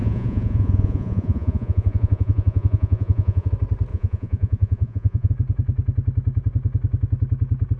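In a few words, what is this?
ATV engine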